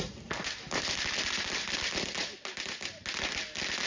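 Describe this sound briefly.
Ground firework fountain spraying sparks with a loud, dense crackle.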